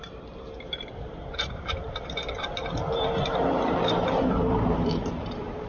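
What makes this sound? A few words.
water filling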